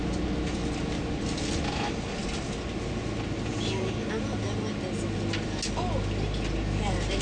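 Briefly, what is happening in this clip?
Steady engine and road noise of a tour coach driving at highway speed, heard from inside the cabin, with a couple of brief sharp clicks.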